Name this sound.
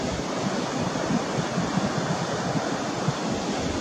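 wind and waves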